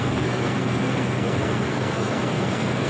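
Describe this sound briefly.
Steady, dense running noise of cotton spinning-mill machinery, textile preparation machines such as combers and a lap former running together, with a constant low hum and a few faint ticks.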